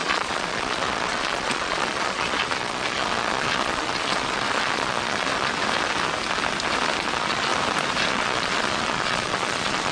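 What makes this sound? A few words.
rain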